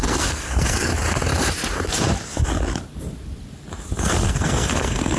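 Footsteps in well-packed snow on a hiking trail: irregular crunching steps, with a brief pause about halfway through.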